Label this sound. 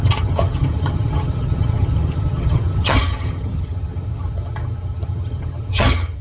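nail gun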